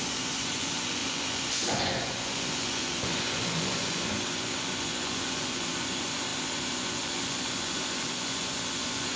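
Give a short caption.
Steady, loud hiss and hum of running machinery in a thermocol (expanded polystyrene) plant, with a few faint steady hum tones under the hiss.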